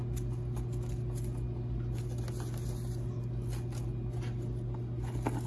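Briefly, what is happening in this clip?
Light patter and soft clicks of apple slices being dropped by hand onto cabbage in a crock pot, over a steady low hum.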